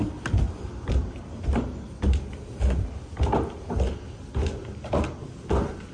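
Footsteps climbing carpeted stairs and walking on, a dull thud about twice a second with light knocks on some steps.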